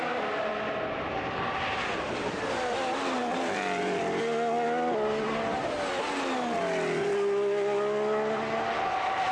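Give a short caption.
Ferrari SF16-H Formula 1 car's 1.6-litre turbocharged V6 running hard on track.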